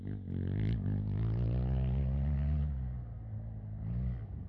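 Dirt bike engine revving as the bike passes close by and pulls away up the trail, its sound wavering in pitch and fading out about three seconds in.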